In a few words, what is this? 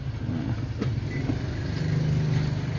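car engine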